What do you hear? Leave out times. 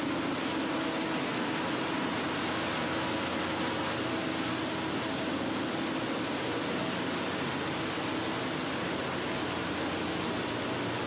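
Steady loud drone of a tanker's engine room, several steady hums over dense machinery noise. The main engine is stopped; the boilers and auxiliary machinery are running during cargo discharge.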